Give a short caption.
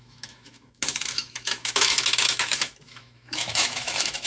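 Quarters clattering in a coin pusher arcade machine: bursts of rapid metallic clinking as coins drop onto the pusher shelves and stacks, separated by short pauses, over a steady low hum.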